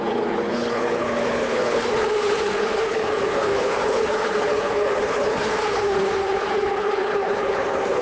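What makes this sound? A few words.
race car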